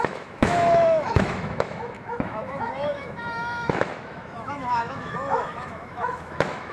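Fireworks going off in the distance, several sharp bangs at irregular intervals, with a brief whistling tone just before one of them, amid the shouts and chatter of the watching crowd.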